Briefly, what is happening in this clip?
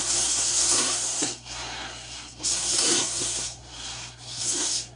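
Ramyeon noodles being slurped, in several drawn-in hissing slurps.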